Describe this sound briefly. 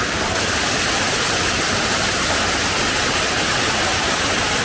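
Rushing river water: a steady, unbroken hiss.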